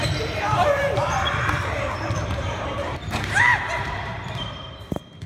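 Basketballs bouncing on a hardwood gym floor, echoing in the large hall, with sharp thuds scattered through. The sound cuts off suddenly shortly before the end.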